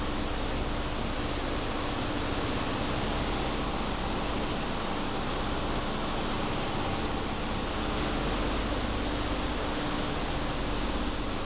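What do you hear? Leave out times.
Steady noise of sunflower seed processing machinery running: the dehullers, vibrating screens and seed flowing through the line.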